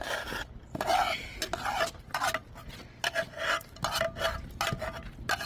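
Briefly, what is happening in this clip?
A utensil scraping and clinking against a metal dish or pot.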